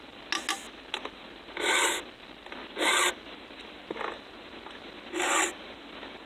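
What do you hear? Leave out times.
Round chainsaw file in an Oregon file guide rasping across the cutters of a 3/8-pitch full-comp ripping chain: sharpening, with short scraping strokes that come mostly in pairs, two per cutter.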